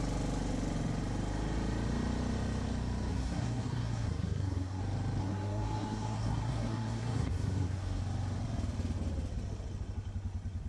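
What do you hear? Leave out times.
Yamaha ATV engine running as the quad drives a rough wooded trail at low speed.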